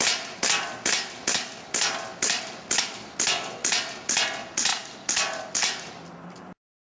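WE Colt 1911 gas blowback airsoft pistol, charged with propane, fired in a steady string of sharp cracks, about two shots a second, each shot with the snap of the slide cycling.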